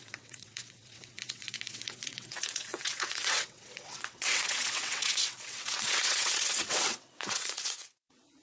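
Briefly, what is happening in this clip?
Foam-bead slime (floam) pressed and squeezed by fingers and hand, its tiny polystyrene beads crackling and crunching in bursts with each press.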